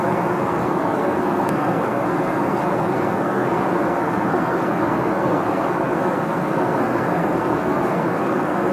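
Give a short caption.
Steady cabin noise of an Airbus A380 airliner in cruise, an even rushing hum, with a few faint clicks.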